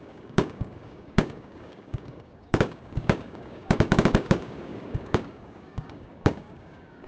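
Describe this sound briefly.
Fireworks display.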